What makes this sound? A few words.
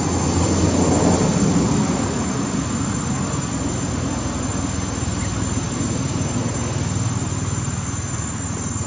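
insects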